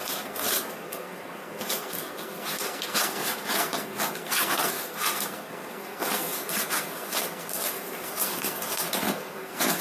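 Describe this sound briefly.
Tape-wrapped cardboard packaging being pulled and torn open by hand, with crackling tape and plastic wrap and scattered clicks.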